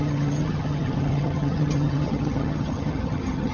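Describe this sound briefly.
Steady low hum of street traffic and machinery.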